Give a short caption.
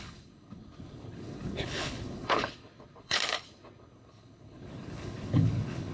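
Impact wrench run in short bursts, zipping the lug nuts off a front wheel.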